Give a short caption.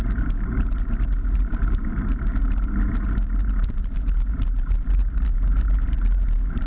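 Wind buffeting the microphone of a handlebar-mounted camera, over the steady hum of a knobby bicycle tyre rolling on a tarmac lane.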